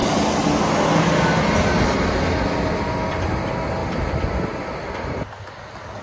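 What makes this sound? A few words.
truck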